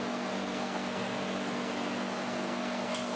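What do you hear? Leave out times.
Steady machine hum from refrigerated food machines running in the room: an even whirring noise with several constant low humming tones that do not change.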